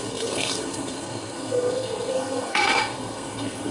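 Milk being poured into a pot of cooked lentils and stirred in with a steel ladle in an aluminium pot, a soft liquid splashing. A single sharp metal clank of utensil on pot just under three seconds in is the loudest sound.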